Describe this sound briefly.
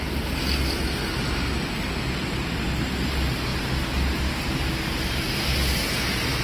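Steady outdoor background noise: wind buffeting the microphone in a low, fluctuating rumble, over the constant hum of traffic on an elevated highway.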